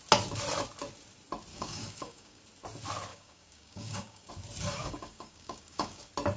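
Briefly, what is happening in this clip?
Wooden spatula scraping and tossing cooked basmati rice in a nonstick wok, in irregular strokes, with a light sizzle of the rice frying.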